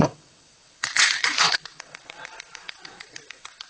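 Hands clapping: a quick run of about six sharp claps about a second in, then fainter, rapid claps that keep going until near the end.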